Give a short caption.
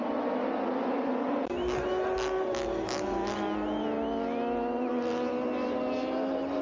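Several Moto2 racing motorcycles with three-cylinder engines running around the circuit at a distance, their engine notes overlapping and gliding up and down as the riders accelerate and shift.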